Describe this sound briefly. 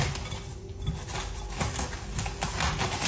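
Soft rustling and light irregular taps of hands handling biscuit dough in a glass bowl, with parchment paper shifting, over a faint steady hum.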